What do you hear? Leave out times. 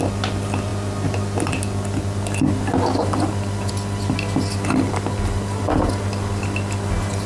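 Scattered small clicks and taps of plastic and metal scale-model engine parts being handled, as a plastic carburettor is worked into its seat on the engine, over a steady low hum.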